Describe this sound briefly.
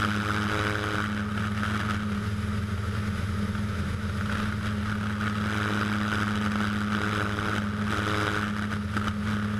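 A light aircraft's 100 hp Rotax four-cylinder engine and propeller running steadily at climb power, a constant drone heard from a camera on the wing.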